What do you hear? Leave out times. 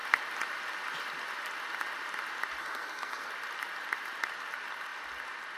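Large audience applauding.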